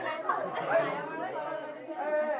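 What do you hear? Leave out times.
A group of men's voices talking over one another, steady overlapping chatter with no single clear speaker.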